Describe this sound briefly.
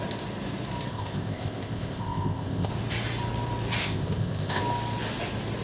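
Ambulance engine idling as a steady low hum.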